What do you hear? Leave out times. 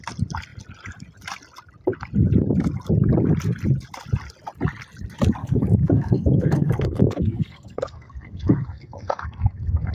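A wooden paddle stroking through seawater beside a small wooden outrigger canoe, with water splashing and trickling off the blade.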